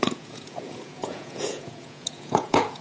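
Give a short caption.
A person biting and chewing crunchy food, with sharp crunches at irregular intervals over a softer, steady chewing.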